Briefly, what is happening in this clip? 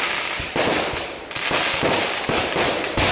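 A fireworks barrage going off in a rapid, unbroken string of bangs and crackles.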